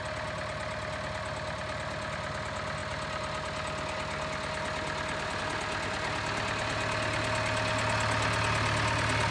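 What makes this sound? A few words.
tractor engine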